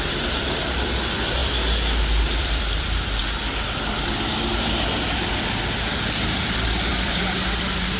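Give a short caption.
Street traffic: cars and vans passing on a wet road.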